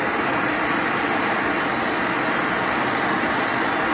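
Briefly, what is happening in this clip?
Steady hiss of a handheld gas torch's flame heating a cast aluminum bracket for aluminum brazing. The flame is not bringing the piece up to its working temperature of 700 to 750 degrees.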